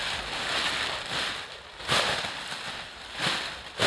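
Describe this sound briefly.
Thin clear plastic sheeting from a mattress cover crinkling and rustling as it is unfolded and shaken out.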